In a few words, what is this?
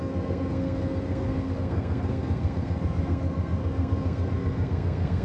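passenger train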